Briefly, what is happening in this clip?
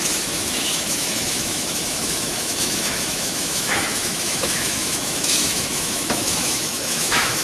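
CNC gantry machine's spindle cutting a steel plate.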